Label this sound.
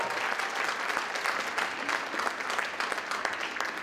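audience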